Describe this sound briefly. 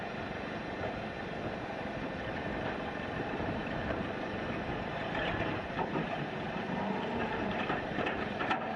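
An engine running steadily throughout, with a few sharp metallic clanks scattered through it.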